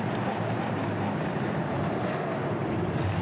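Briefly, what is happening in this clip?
Demolition derby cars' engines running loudly and continuously across the arena floor.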